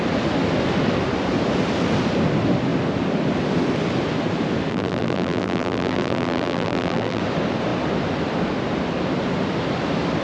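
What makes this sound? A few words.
ocean waves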